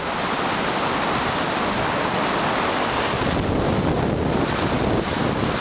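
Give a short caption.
Wind rushing over the microphone of a camcorder mounted on a hang glider in flight: a loud, steady rush of wind noise.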